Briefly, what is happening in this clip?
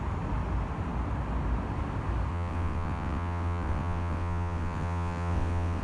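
Expressway traffic: a steady rumble of many cars and buses passing, with no single vehicle standing out.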